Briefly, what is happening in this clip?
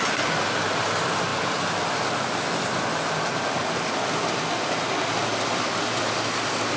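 OO gauge model trains running on the layout.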